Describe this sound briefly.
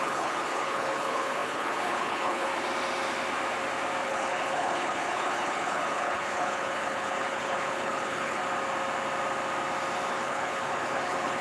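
Class 68 diesel locomotive idling at a standstill: a steady, loud engine drone with constant whining tones on top that do not change.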